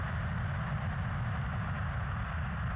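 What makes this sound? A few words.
jet engine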